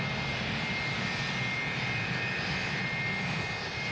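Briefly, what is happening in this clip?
Aircraft turbine engines running steadily: a low drone with a high, steady whine over it, from the MD-83 airliner's turbofans taxiing and a C-130 turboprop passing overhead.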